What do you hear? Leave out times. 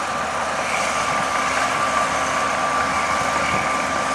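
Track Marshall 155 crawler tractor's diesel engine working steadily under load while pulling a six-furrow plough, with a steady high whine running through it and the sound slowly growing louder.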